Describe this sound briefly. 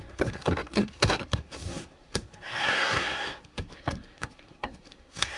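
Foil-faced sound-deadening mat being handled and pressed onto a car body panel by hand: a run of light taps and knocks.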